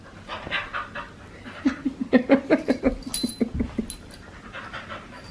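Australian cattle dogs play-fighting: about two seconds in, a quick run of short dog vocalisations, about five a second for some two seconds, amid soft scuffling and a few light clicks.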